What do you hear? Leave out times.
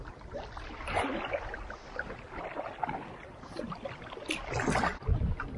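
Canoes being paddled on a choppy lake.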